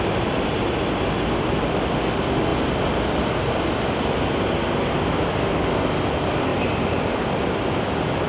Milan, Italy - Milan Central Station
Noisy Station - distorted. Stereo mic sony walkman